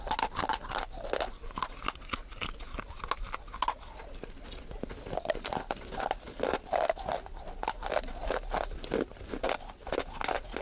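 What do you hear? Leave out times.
Close-up biting and chewing of white khadi/shale stone clay bars: a dense run of crisp crunches and crackles, with wet mouth sounds between bites.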